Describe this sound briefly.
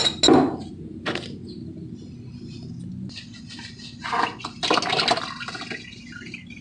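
Sharp metallic clinks in two quick runs of about four each, from metal parts and tools knocking together as the old spin-on oil filter is worked off. Softer rustling and handling noises follow.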